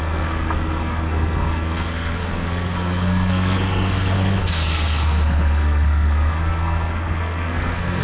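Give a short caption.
Turbocharged 1989 Dodge Caravan's 2.5-litre four-cylinder engine heard from inside the cab while driving.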